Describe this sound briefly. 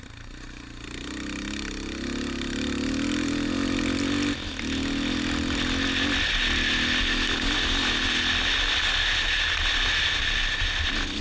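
Yamaha Raptor 250 quad's four-stroke single-cylinder engine at race throttle, heard from on board. It revs up through the gears with repeated drops in pitch at the shifts.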